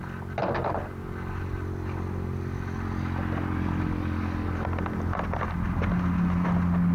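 Knocks and clicks of a model airplane being handled on the ground, heard through its onboard camera, over a steady low hum that slowly grows louder. The loudest knock comes about half a second in, with a few quick clicks later on.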